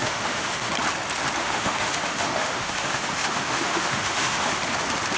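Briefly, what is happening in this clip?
Dense mass of fish thrashing and splashing at the surface of a hauled-in harvest net, a steady crackling hiss of water.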